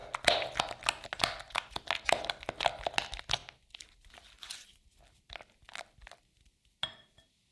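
Silicone spatula working thick cream cheese and sugar against a glass bowl: a quick run of sticky, crackly scrapes for the first three or four seconds, then a few scattered strokes. About seven seconds in there is one sharp tap with a short ring.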